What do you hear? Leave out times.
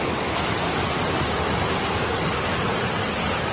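Flood-swollen creek running in muddy rapids over rocks and tree roots: a steady, even rush of water.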